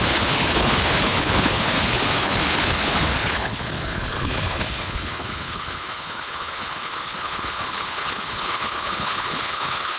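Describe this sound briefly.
Kingtech K45TP model turboprop turbine spooling down from high power to idle.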